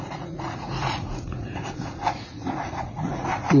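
Pen writing on paper on a clipboard: faint, uneven scratching strokes as a line of words is written.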